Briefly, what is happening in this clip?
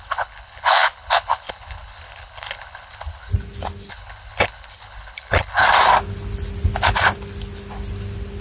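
Layers of a plastic sloppy cube twisted by hand: a handful of short plastic clicks and scrapes as faces turn, spaced out with pauses between moves.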